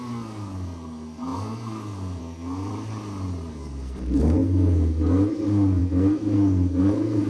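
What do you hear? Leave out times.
Ford Focus 2.0-litre four-cylinder engine revved repeatedly in quick blips while parked, heard through a tuned exhaust with a vacuum valve.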